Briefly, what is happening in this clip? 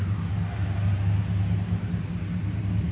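A motor vehicle's engine running at a steady idle: an even low hum that grows gradually louder.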